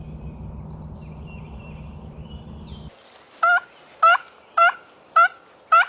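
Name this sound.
turkey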